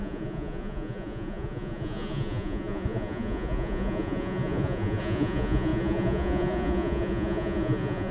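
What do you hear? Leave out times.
Mercedes-Benz Citaro city bus engine running at a stop. A whine wavers up and down in pitch.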